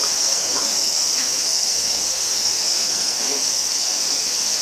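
Steady high-pitched drone of insects, unbroken throughout, with no other clear sound.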